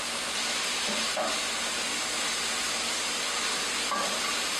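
Diced onion, garlic and red bell pepper sizzling steadily in oil in a nonstick skillet, being sautéed until soft. A utensil stirs them, with a few short scrapes against the pan.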